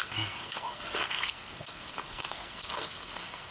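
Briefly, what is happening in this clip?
A person biting into and eating green citrus fruit: sharp crunching bites and chewing throughout.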